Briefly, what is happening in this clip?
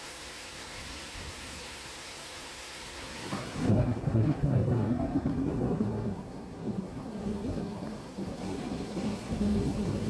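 Steady hiss of rain.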